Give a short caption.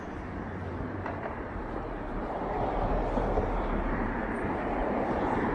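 City street traffic: several cars pass close by one after another, their tyre and engine noise swelling and fading over a low steady engine hum.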